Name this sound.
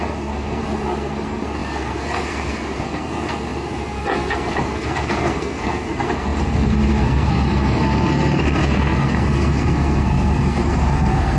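excavator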